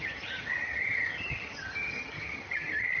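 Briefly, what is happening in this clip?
Garden birds singing: a continuous run of quick chirps and warbled phrases.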